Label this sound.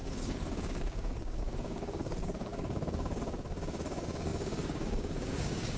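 jet engine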